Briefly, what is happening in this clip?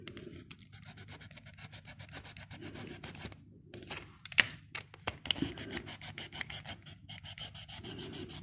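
Snap-off utility knife cutting a pleated paper blind, a rapid, even ticking as the blade crosses the folds.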